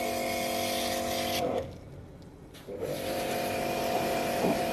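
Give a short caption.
Portable electric pressure washer running in three spells of steady motor-pump hum with the hiss of its water jet, stopping briefly in between as the trigger is let go.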